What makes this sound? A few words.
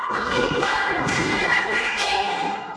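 whistling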